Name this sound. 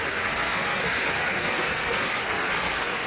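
running water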